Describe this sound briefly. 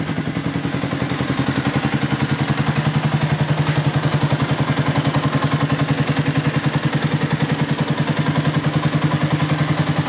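Yamaha YZF-R125's 125 cc single-cylinder four-stroke engine, breathing through an aftermarket Akrapovic silencer, blipped up and down a couple of times.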